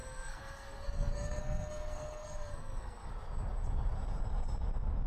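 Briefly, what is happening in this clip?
50 mm electric ducted fan of a 3D-printed Avro Vulcan model jet whining in flight. Its pitch rises a little.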